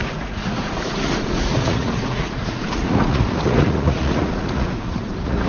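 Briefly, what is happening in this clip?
Wind buffeting the GoPro's built-in microphone over the wash of small waves on the shore.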